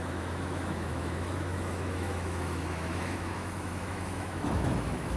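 Caterpillar 6015B hydraulic mining excavator running, a steady low engine drone with heavy machinery noise over it. The noise swells into a louder rumble a little under five seconds in.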